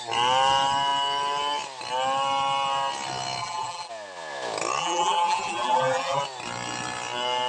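Large home-built two-stroke chainsaw modelled on the Stihl 070, sawing through a medang log: its engine speed rises and falls repeatedly as the chain works in the cut, dipping several times and most deeply about four and a half seconds in before picking up again.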